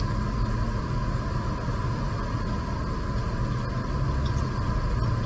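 Steady low background hum and hiss of room noise, with no distinct handling sounds.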